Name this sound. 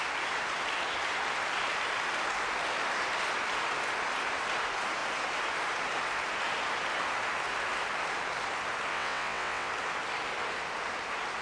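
audience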